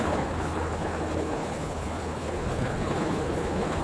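General Motors factory floor ambience: a steady mix of machinery noise with a low hum underneath, at medium activity.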